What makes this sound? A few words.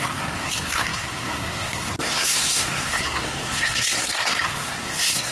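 water splashing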